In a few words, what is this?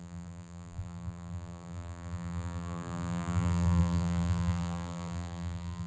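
vehicle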